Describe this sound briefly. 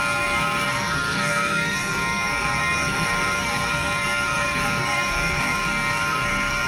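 TRU Barber cordless hair clipper running steadily as its blade cuts short hair on the side and back of the head, a buzzing motor hum that shifts slightly in pitch a few times as it is worked. A few soft knocks come through.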